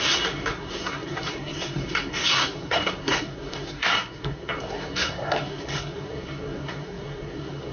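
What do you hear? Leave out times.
Kitchen clatter.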